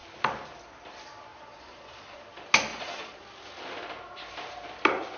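Three steel-tip darts hitting a Bull's Focus II bristle dartboard one after another, each a short sharp thud, about two and a half seconds apart; the second is the loudest.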